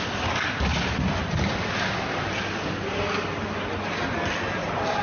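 Ice hockey play along the boards and glass close by: one sharp crack a moment in, then a few heavy thumps around a second in, over arena crowd chatter.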